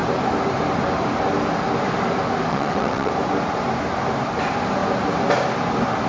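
Steady running noise of a multiphase flow loop: its pump and the water-and-air mixture rushing through the pipework, with a faint steady hum under it. Two faint ticks come about four and a half seconds in.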